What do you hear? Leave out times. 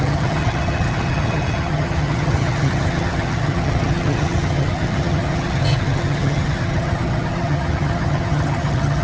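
The heavy diesel engine of a truck-mounted crane running steadily at idle.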